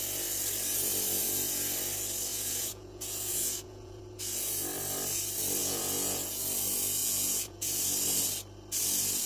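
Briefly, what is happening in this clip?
Wooden knob blank being sanded on a spinning disc sander.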